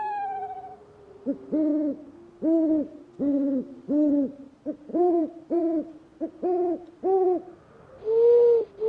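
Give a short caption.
A string of different owl calls.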